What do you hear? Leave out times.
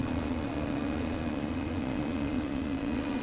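TBS Discovery Pro quadcopter's brushless motors and propellers whining in flight, recorded on board, as several steady tones with a thin high whistle above them.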